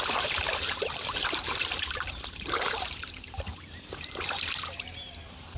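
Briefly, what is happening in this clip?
A domestic duck bathing in a pond, splashing water in irregular bursts as it dips and flaps.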